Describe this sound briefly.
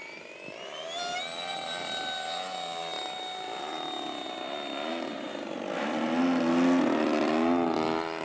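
Gas engine and propeller of a radio-control aerobatic plane, a DLE-35RA single-cylinder two-stroke, buzzing in flight.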